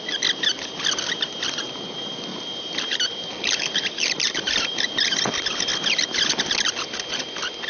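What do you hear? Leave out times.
Thin aluminium sheet-metal air box being handled and fitted around an aircraft engine's cylinders: irregular light scrapes, taps and crinkles of the metal, over a faint steady high whine.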